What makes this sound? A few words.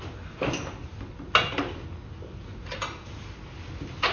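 desk and chairs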